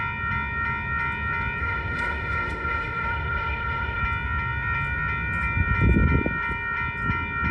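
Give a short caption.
Railroad crossing warning bell starting up suddenly and ringing steadily as the crossing activates.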